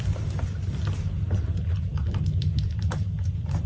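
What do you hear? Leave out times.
A young goat kid pulling at and chewing fresh grass.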